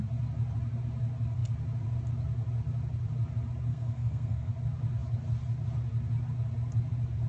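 Steady low hum with no clear sound standing out above it.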